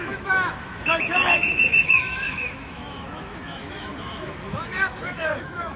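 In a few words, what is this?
whistle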